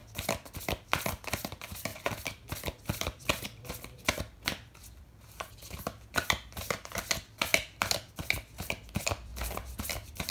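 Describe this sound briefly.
A deck of oracle cards being shuffled by hand.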